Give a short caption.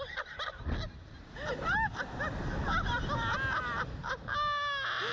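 Two riders laughing and shrieking on a slingshot ride.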